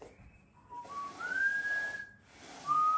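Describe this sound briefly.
A man whistling a tune through pursed lips, in short notes that slide up and down, with breathy gaps between phrases.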